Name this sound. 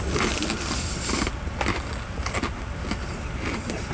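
chewing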